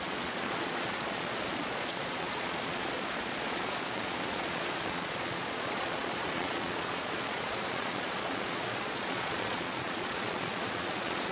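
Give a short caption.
Steady, unbroken rush of river water pouring over rocky rapids.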